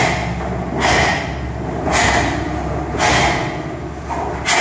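Karate techniques of a Shito-ryu kata: five sharp swishing bursts about a second apart, one per strike or block, from the gi snapping and a forceful exhale, each trailing off in the bare, echoing hall.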